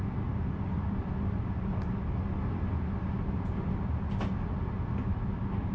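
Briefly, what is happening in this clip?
NS VIRM double-deck electric train running steadily, a constant low rumble of wheels on rails heard from the driver's cab, with a few faint clicks scattered through it.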